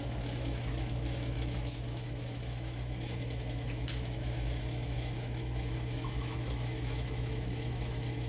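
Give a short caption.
Steady low mechanical hum of a running electric motor, with a few faint clicks and knocks over it.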